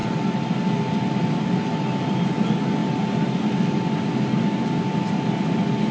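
Cabin noise of a Boeing 727 climbing out after takeoff, heard from inside the cabin: a steady deep roar from its three rear-mounted Pratt & Whitney JT8D turbofans, with a thin steady whine above it.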